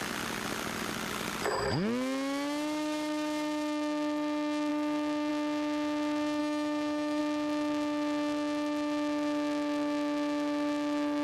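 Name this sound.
electric motor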